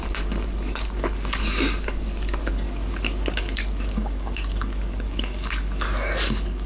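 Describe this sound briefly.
A person chewing a soft meat-and-barley-filled pastry pocket close to the microphone: a long run of wet clicks and smacks from the mouth.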